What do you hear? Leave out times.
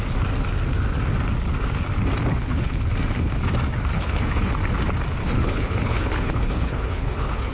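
Steady wind rumble on the microphone of a mountain bike riding downhill. Under it, the tyres roll over the dirt trail and small rattles and clicks come from the bike.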